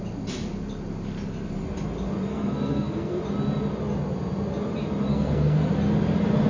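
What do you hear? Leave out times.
Inside a city transit bus under way: the engine hums steadily over road noise.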